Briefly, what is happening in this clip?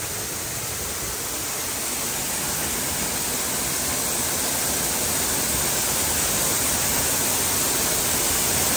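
Loud, steady rush of a waterfall heard from right behind the falling water, a dense roar with no letup.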